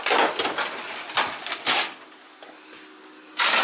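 A KitchenAid bottom-mount freezer drawer being pulled open on its slides, with scraping and clattering from the wire basket and packed containers. About three and a half seconds in there is a louder rustle and clatter as things in the drawer are moved.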